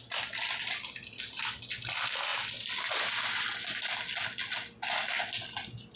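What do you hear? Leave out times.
Small clear plastic bag crinkling and rustling in the hands as it is opened, in irregular stretches.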